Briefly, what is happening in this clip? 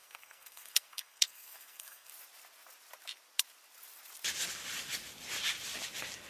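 Gloved hands handling small blued steel sleeves: a few light clicks and taps.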